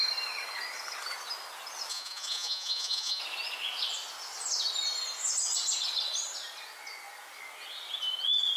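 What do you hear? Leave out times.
Birds chirping and calling over a steady background hiss.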